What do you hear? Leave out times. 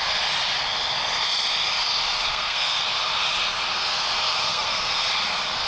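Airbus H135 P3 helicopter's twin Pratt & Whitney PW206B3 turboshaft engines running steadily on the pad after landing: a constant turbine whine over a loud rush.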